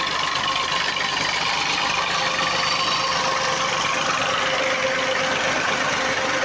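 Tractor engine running steadily under load, driving a tractor-mounted tubewell boring rig as it drills, with a constant level and a steady hum.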